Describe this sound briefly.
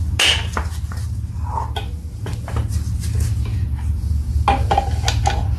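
Metal clicks and clinks of pliers, cable and brake shoe as a Land Rover Defender handbrake shoe is connected to the handbrake cable.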